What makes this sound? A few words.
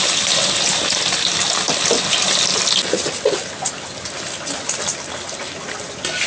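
frying food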